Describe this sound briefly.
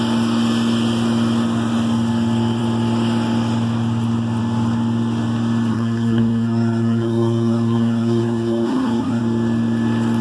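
An engine running at a steady speed, giving a constant low drone.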